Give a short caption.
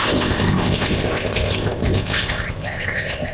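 Kitchen tap running into a stainless steel sink.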